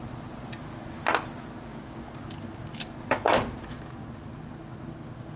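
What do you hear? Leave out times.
A few sharp metal clacks from steel locking pliers being handled and set down on a plastic tray.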